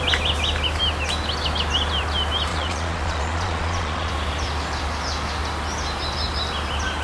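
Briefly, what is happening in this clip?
Wild birds singing and calling in the trees.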